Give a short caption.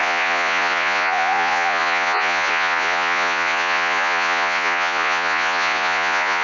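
Theatre audience applauding steadily after an opera aria.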